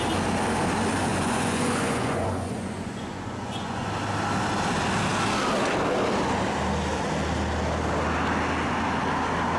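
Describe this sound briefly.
Fire engines on blue lights: a heavy truck's diesel engine and tyre noise swell and fade as one drives past.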